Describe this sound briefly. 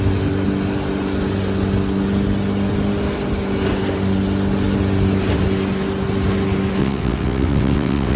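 Boat engine running at a steady speed with a constant hum, over the rush of water along the wooden hull and wind.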